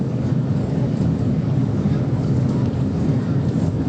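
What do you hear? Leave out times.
Steady low roar inside the cabin of an Airbus A300B4-622R during its landing rollout on the runway, with the wing spoilers raised: the sound of the airliner's engines and airflow heard through the fuselage.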